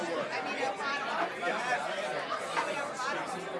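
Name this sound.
crowd chatter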